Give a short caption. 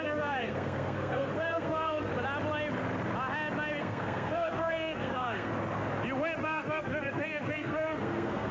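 A man talking into a handheld microphone, over a steady low engine drone.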